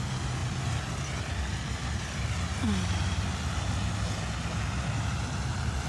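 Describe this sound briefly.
A steady low engine hum over constant outdoor background noise.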